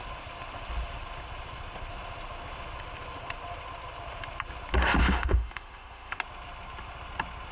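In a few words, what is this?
motorcycle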